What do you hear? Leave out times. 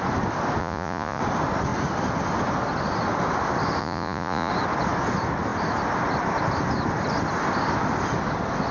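Steady road and engine noise of a car driving along a city street: an even rumble and tyre hiss that holds at one level throughout.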